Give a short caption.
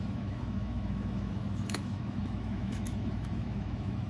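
A few light clicks and crinkles of a small clear plastic bag and a tiny plastic action figure being handled.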